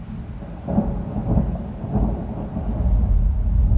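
Thunder: a crackling peal breaks about a second in, then a low rolling rumble swells to its loudest near the end.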